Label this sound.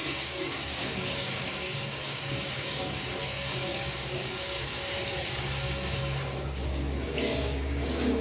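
water tap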